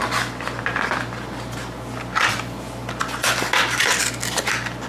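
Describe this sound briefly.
Clear plastic blister pack crinkling and crackling in irregular bursts, with sharp clicks, as it is pried and torn away from the cardboard backing card of a Hot Wheels die-cast car package.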